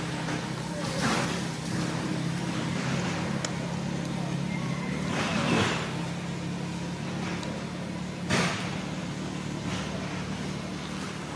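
A steady low motor hum, like an idling engine, with a few short swells of noise over it about a second and a half, five and a half and eight and a half seconds in.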